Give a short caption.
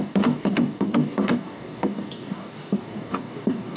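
Hands and a squeegee working wet protective film over a plastic headlight lens, making irregular clicks and taps in clusters.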